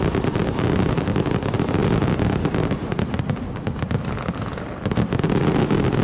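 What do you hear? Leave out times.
Aerial fireworks display: shells launching and bursting overhead in separate volleys of sharp bangs.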